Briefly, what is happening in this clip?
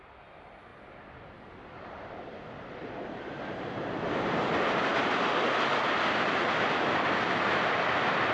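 Boeing 767-300ER's jet engines in reverse thrust just after touchdown.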